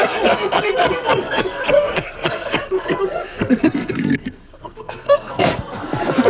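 Two men snickering and giggling in fits of stifled, barely held-back laughter, with a brief pause just past halfway before the laughter picks up again.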